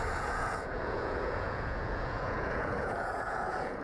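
Longboard's urethane wheels rolling fast over rough asphalt, a steady loud grinding rush mixed with wind on the microphone.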